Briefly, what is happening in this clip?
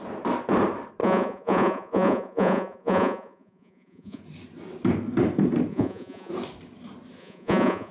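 Old painted wooden wall panelling being worked by hand.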